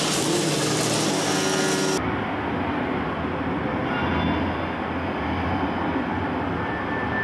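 Street noise at a tram stop: a steady low rumble of passing traffic or a tram. The first two seconds hold a brighter, hissier noise that cuts off abruptly.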